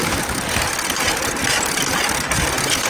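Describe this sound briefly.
Bicycle riding along a road, heard from a handlebar-mounted camera: wind rumble on the microphone with frequent small clicks and knocks from the bike.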